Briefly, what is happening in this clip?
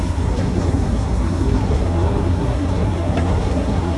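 Fishing boat's engine running, a steady low hum under light water noise.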